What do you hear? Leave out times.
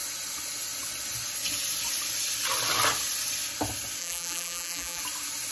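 Tap water running in a steady stream into a large metal pot of soaked beans, filling it with fresh water.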